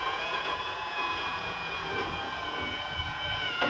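Small electric motor of a Masters of the Universe Origins Eternia playset's monorail unit pulling the sky cage along the plastic track: a faint, steady high whine.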